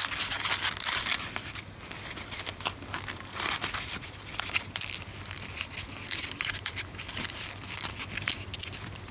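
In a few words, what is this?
paper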